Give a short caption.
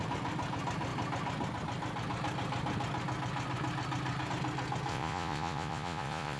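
Toyama TDWE30RE-HD 30 hp diesel engine of a homemade farm cart running at a steady speed.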